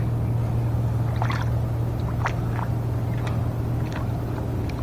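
Water dripping and trickling off a wet nylon cast net as it is gathered in the hands: a scatter of small drips and splashes, about a dozen, over a steady low hum.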